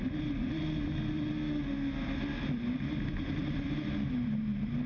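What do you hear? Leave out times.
Rallycross car's engine running hard at high revs, its pitch repeatedly climbing and dropping as the car accelerates, lifts off and changes gear through the corners, over road and wind noise.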